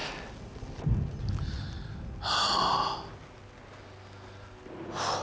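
A person's breathy gasps and exhalations, three of them, the middle one longest and loudest, with a short low thump about a second in.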